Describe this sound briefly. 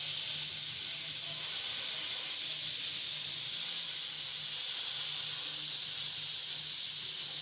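Steady, loud hiss of assist gas blowing through the nozzle of a Z1325 laser cutting head as it cuts through acrylic sheet. A low hum comes and goes underneath.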